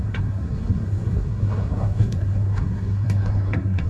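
Twin outboard motors idling in neutral, a steady low hum, with a few light clicks and knocks on board.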